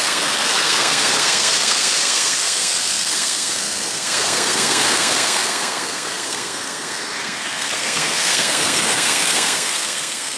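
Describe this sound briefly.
Sea waves breaking and washing up a sandy beach.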